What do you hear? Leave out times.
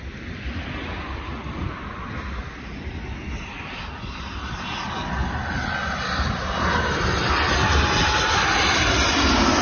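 A small jet aircraft flying in low overhead on its landing approach.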